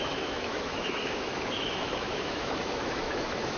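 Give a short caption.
Water running steadily, like a stream.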